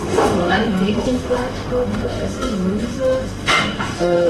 Frühstücks-Speisesaal des Kolping-Hauses der Donau- Universität, ein Stück für Perkussion & Stimmen
Donau-Universität Krems, Krems an der Donau, Austria, 27 January 2013, ~08:00